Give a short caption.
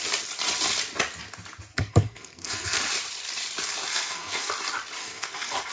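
Crinkling and rustling of something being handled, in long stretches broken by short pauses.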